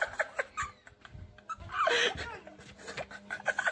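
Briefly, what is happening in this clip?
People laughing hard in several breathy bursts with short gaps, out of breath from laughing.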